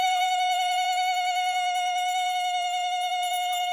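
Conch shell (shankha) blown in one long, steady note with a slight waver, sounded during a vehicle puja.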